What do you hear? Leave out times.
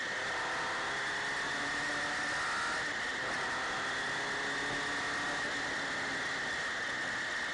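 Motorcycle sidecar outfit's engine running at road speed, its pitch rising and falling with the throttle, under loud wind rush on the onboard microphone. A steady high whine runs throughout.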